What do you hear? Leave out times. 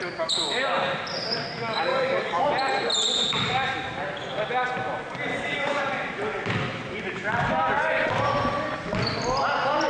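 Live basketball play on a hardwood gym floor: the ball being dribbled, short high sneaker squeaks, and players' voices calling out, all echoing in a large gymnasium.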